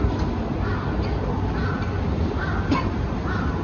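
A crow cawing about five times, roughly once a second, over a steady hum of city street traffic, with a short sharp click near the end.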